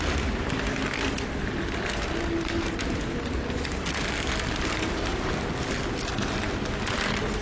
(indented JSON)
{
  "title": "parquet floor Kunst Historische Museum, Vienna",
  "date": "2011-06-03 16:05:00",
  "description": "wonderful creaky old parquet floor of this grand Museum",
  "latitude": "48.20",
  "longitude": "16.36",
  "altitude": "194",
  "timezone": "Europe/Vienna"
}